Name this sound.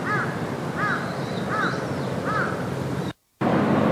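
crow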